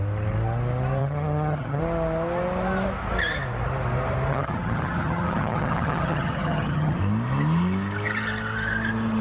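Car engines revving hard as cars accelerate away with their tyres skidding. One engine climbs in pitch, drops briefly about one and a half seconds in as it shifts, and climbs again. A second car's engine rises sharply about six seconds in and holds high.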